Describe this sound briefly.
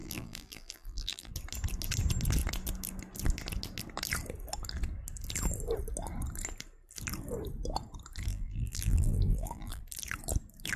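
Close-miked ASMR mouth sounds: a dense, uneven run of wet clicks, smacks and pops, with a few louder low swells in between.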